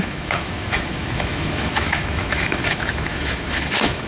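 A small paperboard box being opened by hand and a coiled USB-C cable lifted out: soft rustles and a few light clicks of card, the sharpest click coming right at the end.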